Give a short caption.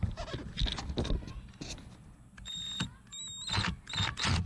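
Cordless drill/driver backing Phillips-head screws out of a trolling motor's head.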